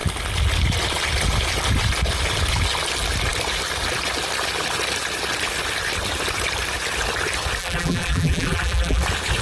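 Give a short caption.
Intermittent metallic ringing at one steady pitch, with small knocks between the rings.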